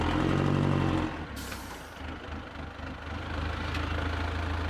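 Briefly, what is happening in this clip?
Diesel engine of an off-road trial truck pulling at low revs through a steep rut.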